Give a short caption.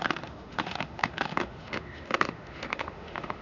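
Goats crunching treats taken from a hand.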